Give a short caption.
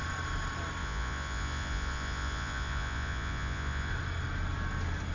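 Steady engine drone inside the cab of a 2TE10M diesel locomotive under way, from its two-stroke 10D100 diesel engines: a strong low hum with a few steady higher tones over it.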